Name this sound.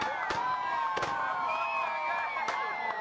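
fireworks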